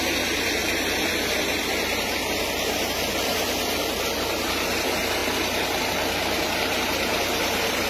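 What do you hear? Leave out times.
Floodwater rushing down a street, a steady wash of noise.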